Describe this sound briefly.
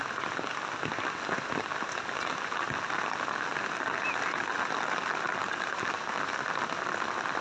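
Steady rain falling and splashing on the ground, with many separate drops ticking close by.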